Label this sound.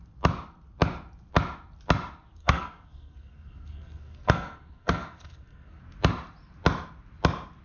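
knife chopping wood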